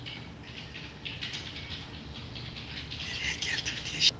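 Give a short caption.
Young kittens squeaking and scrabbling in a paper-lined cardboard box.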